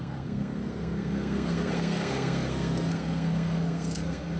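Motorcycle engine running close by, growing louder through the middle and easing off near the end. A short click comes about four seconds in.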